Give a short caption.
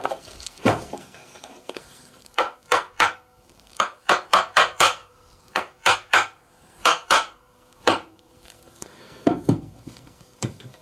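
Wooden chair legs and stretchers knocking and clunking as they are worked into the glued sockets of a wooden rocking-chair seat, and the chair is set down and turned over on the bench.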